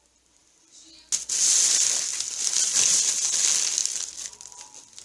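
Plastic crinkling and rustling as it is rummaged through. It starts suddenly about a second in, stays loud for about three seconds, then trails off into softer rustles and small clicks.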